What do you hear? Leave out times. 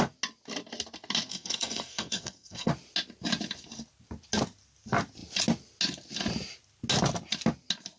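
Metal engine parts and hand tools being handled on a workbench.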